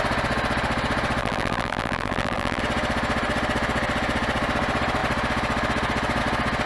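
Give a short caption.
Kawasaki KLR650's single-cylinder four-stroke engine running steadily as the motorcycle rides.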